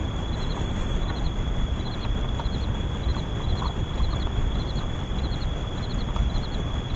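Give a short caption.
Night insects calling.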